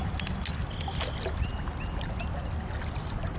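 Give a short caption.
Stream water running steadily around the wading angler.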